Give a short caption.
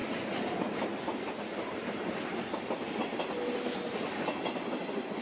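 Two SBB electric passenger trains, one after the other.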